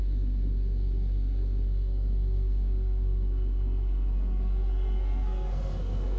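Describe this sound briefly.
Heavy road-construction machinery running.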